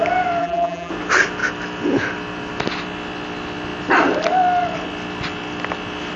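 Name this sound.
dog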